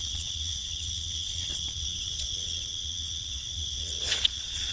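Night insects, crickets by their sound, chirring in a continuous high steady trill, with a brief scratchy rustle a little after four seconds in.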